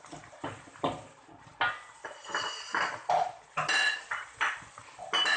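Wooden spatula knocking and scraping against a metal wok while stirring noodle soup: irregular clatters, some with a short metallic ring, the loudest about four seconds in.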